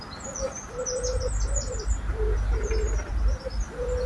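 A pigeon cooing, a repeated run of short low notes, with small songbirds chirping high above it. A low rumble, like wind on the microphone, rises in the middle.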